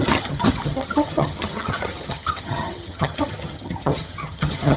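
Chickens clucking in short scattered calls, with a loud thump at the very start and sharp knocks here and there.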